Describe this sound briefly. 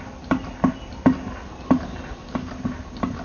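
Small low-temperature-difference Stirling engine running on ice.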